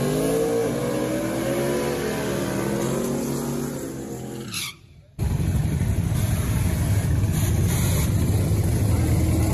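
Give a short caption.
Twin-turbo Camaro drag car's engine running and revving hard in the staging lanes, its pitch rising and falling.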